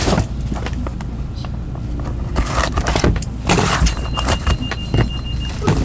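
Cardboard hockey card hobby boxes being handled and opened by gloved hands: irregular scraping, rustling and clicks of cardboard and wrapping, with a quieter spell in the middle. A faint steady high tone sounds in the second half.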